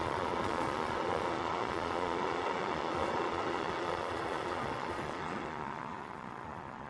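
Empty BTA bogie timber wagons rolling past: a steady noise of wheels on rail that fades over the last couple of seconds as the end of the train draws away.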